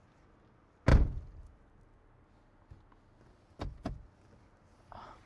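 A car door shuts with a solid thunk about half a second in, the loudest sound. Nearly three seconds later come two quick thuds close together, then a softer brief rustle.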